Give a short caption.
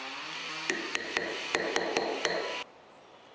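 Rubber mallet tapping wooden dowels into the holes of a segmented wooden ring.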